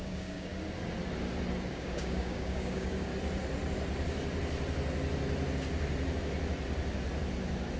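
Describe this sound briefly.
Scania L94UB Wright Solar single-deck bus's diesel engine running under way, heard from inside the passenger saloon.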